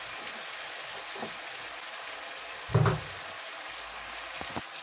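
Chicken pieces sizzling steadily in butter and vegetable oil in a frying pan, with one dull knock about three seconds in and a few faint clicks.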